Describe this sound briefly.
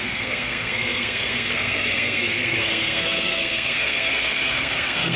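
A steady hiss runs throughout, with indistinct voices faintly beneath it.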